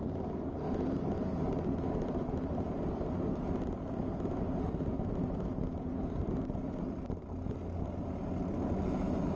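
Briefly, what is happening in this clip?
Mountain bike rolling across a wooden boardwalk: a steady, loud rumble of the tyres over the planks.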